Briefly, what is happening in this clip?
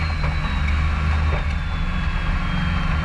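A Formula Offroad unlimited-class buggy's engine revving hard under load, with a high whine rising and falling with the revs as the throttle is worked.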